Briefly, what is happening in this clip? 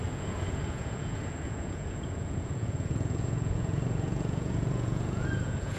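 Steady background noise, a low rumble and hiss, with a constant thin high-pitched whine over it.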